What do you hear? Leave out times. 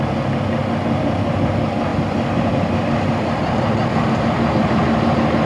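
Diesel shunting locomotive engine running steadily, slowly growing louder.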